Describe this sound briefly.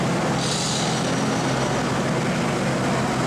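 Ford tractor engine running steadily under load as the tractor pulls away with the sled.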